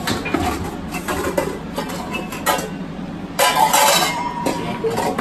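Nested stainless steel mixing bowls clattering and clinking against each other as they are pulled out of a kitchen cabinet. The loudest clang comes about three and a half seconds in, and the metal rings briefly after it.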